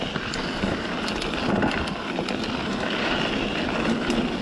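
Mountain bike rolling over a dirt and gravel trail: steady crunch and hiss of tyres on loose ground with scattered clicks and rattles, and one brief louder burst a little under two seconds in.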